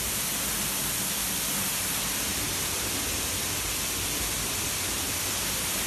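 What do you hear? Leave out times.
Little Mashel Falls' waterfall rushing in a steady, loud roar of falling water, heard from right behind the curtain of water.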